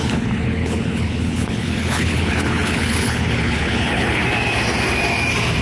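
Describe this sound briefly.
Steady road traffic passing over a bridge: a continuous low rumble of engines and tyres, swelling slightly as vehicles go by.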